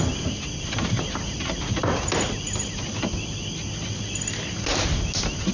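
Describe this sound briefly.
Steady high chirping of insects in a night ambience.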